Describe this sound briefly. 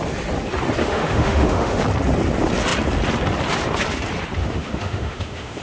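Wind buffeting the microphone over the rush and splash of water along the hull of a Tartan 10 sailboat heeled under sail through choppy sea, rising and falling in surges as it meets the waves.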